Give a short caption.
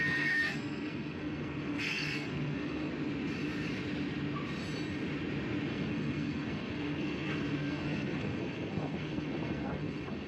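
Freight train cars rolling steadily past, a continuous loud rumble of steel wheels on the rails.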